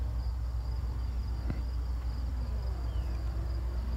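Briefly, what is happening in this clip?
Insects chirping steadily in a continuous high pulsing chorus.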